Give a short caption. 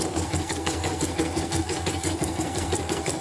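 CNY portable embroidery machine stitching a design with its side cover off, the needle mechanism running at a rapid, even rhythm. This is a test run after repair of a machine that had been completely dead.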